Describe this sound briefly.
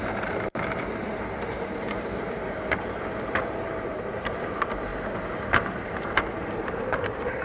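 LGB garden-railway model train running along the track, heard from on board: a steady motor hum with irregular sharp clicks from the wheels on the rails.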